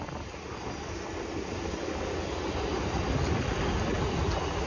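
Diesel railcar express train running close by, its engine and wheels a dense low rumble that grows steadily louder.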